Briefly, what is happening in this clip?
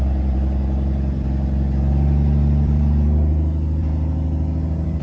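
Semi-truck's diesel engine pulling a loaded lowbed trailer carrying a bulldozer, heard from inside the cab.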